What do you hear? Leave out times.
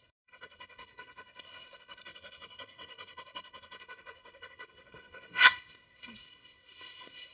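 Hunting dog panting fast and steadily.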